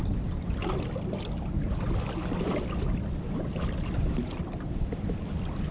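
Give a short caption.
Strong wind buffeting the microphone in a steady low rumble, with choppy waves splashing irregularly against a small fishing boat's hull.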